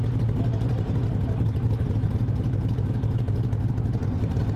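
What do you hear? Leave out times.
Off-road race truck's engine idling steadily, low and even, with no revving.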